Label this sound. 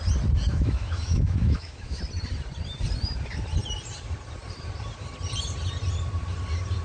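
birds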